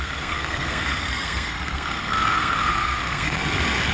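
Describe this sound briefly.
Wind rushing over the microphone of a helmet-mounted camera during a parachute descent under canopy: a steady rumbling rush with a faint wavering whistle that comes and goes.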